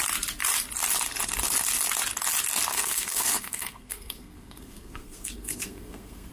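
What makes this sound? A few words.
plastic bag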